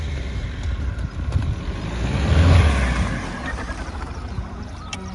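Mahindra Thar driven off-road in four-wheel drive: a steady low engine rumble with a rush of noise that swells louder about halfway through and then eases.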